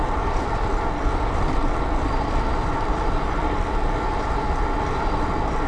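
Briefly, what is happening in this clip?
Bicycle riding fast: steady wind rumble on the microphone with a steady whine from the moving bike, a few sharp clicks late on.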